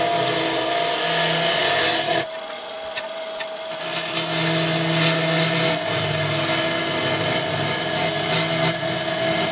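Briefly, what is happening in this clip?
Jet wood lathe running steadily, its motor hum carrying a hiss of the spinning cedar bowl being worked.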